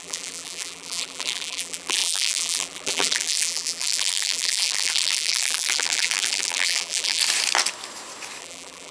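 Foil trading-card pack wrapper being torn open and crinkled in the hands, a dense crackle from about two seconds in until nearly eight seconds.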